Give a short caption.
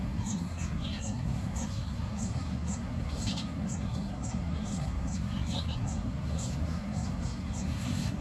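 Budgerigars in a nest box, newly hatched chicks and their hen, give many short, high chirps.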